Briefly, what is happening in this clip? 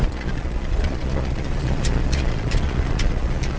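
Car driving along a dirt track, heard from inside the cabin with a window open: a steady low rumble of engine, tyres and wind, with scattered sharp ticks.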